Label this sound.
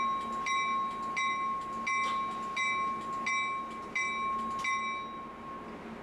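train bell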